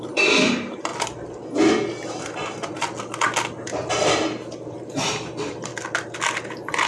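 A dog chewing and crunching crisp pani puri shells, with a run of irregular crunches and wet chewing clicks.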